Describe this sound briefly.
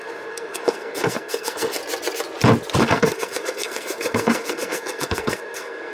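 Plastic chainsaw housings and parts being scrubbed and handled in a plastic tub: runs of quick brushing and scraping strokes, with a few louder clatters of parts being knocked and moved.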